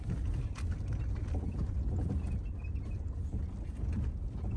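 Cabin noise of a Honda car rolling slowly over an unpaved dirt road: a loud, uneven low rumble from the tyres and suspension, with a few sharp knocks and rattles, one about half a second in.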